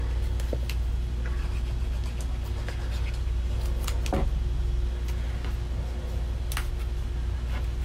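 Cardstock being handled and glued on a desk: faint paper rustles and light taps, with one sharper knock about halfway through, over a steady low hum.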